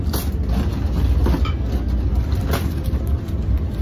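Clear plastic packaging rustling and crinkling in a few short spurts as a bagged item is handled, over a low steady hum.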